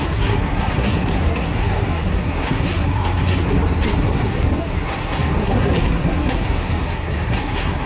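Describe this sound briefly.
Diesel farm machinery running steadily while a turntable bale wrapper spins a round haylage bale and wraps it in stretch film.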